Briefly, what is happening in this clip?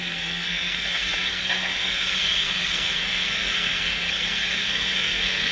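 Snowmobile running along a trail with engine and track noise.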